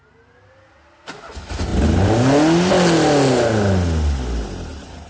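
Ford 2.0 SOHC Pinto four-cylinder engine on twin Weber 40 DCOE carburettors revving. It is quiet at first, then from about a second in it rises to a loud rev that peaks midway and falls steadily back down.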